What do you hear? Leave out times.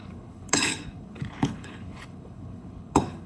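Irregular clinks and knocks of kitchen utensils against dishes, some sharp and some soft, over a faint steady hum.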